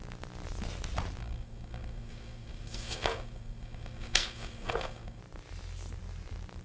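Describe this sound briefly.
Karate kata movements: several sharp swishes and snaps of the gi and soft thuds of bare feet on the floor as strikes and a kick are thrown, at irregular intervals, over a steady low hum.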